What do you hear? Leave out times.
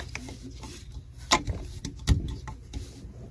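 Hands handling a new rubber raw-water pump impeller at the pump housing: scattered clicks, taps and rustles. There are a few louder knocks.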